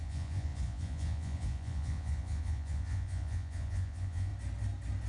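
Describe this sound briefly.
LS-series V8 in a 1986 Chevrolet Monte Carlo SS idling steadily.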